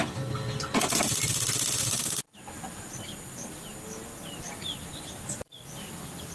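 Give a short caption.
Small birds chirping faintly over quiet outdoor background, heard in several short cuts.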